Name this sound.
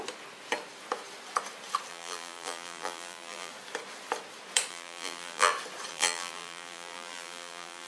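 spoon stirring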